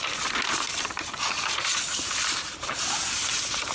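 Newsprint grocery flyers rustling and crinkling as they are handled, unfolded and turned over close to the microphone, with many small sharp crackles.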